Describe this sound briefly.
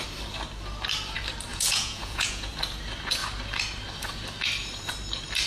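Close-miked eating of garlic prawns.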